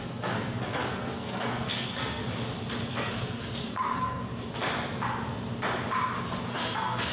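Ping pong rally: the celluloid ball clicking off paddles and the table in quick succession, about two hits a second.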